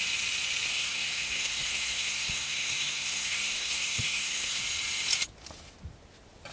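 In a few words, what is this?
electric motor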